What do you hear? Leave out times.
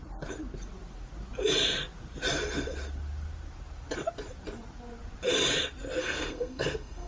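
A teenage girl sobbing.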